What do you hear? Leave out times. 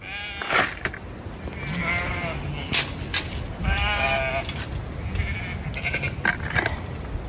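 A flock of Zwartbles sheep bleating over and over, many wavering calls overlapping and answering each other, as the sheep gather for their feed.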